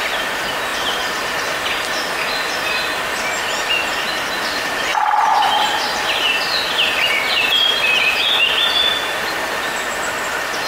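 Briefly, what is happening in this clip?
Woodland birdsong: several small birds singing in high, quick chirping phrases.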